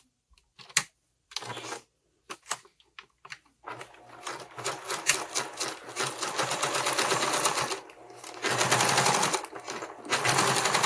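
Sewing machine topstitching across a pocket seam through vinyl and fabric, starting about three and a half seconds in after a few small clicks of handling. It runs in three stretches with two brief pauses.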